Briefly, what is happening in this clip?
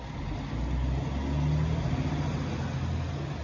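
Fire engine's diesel engine running as the pumper pulls away down the street.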